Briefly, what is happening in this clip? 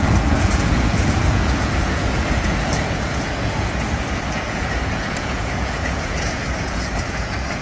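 Passenger coaches rolling past, their wheels clicking over the track.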